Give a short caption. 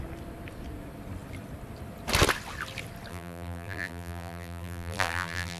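Lake water sloshing and splashing around a landing net worked by hand in waist-deep water.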